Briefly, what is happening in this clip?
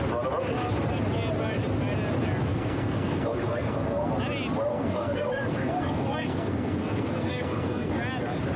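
Dirt-track modified race cars' engines running as a loud, steady din, with nearby voices mixed in.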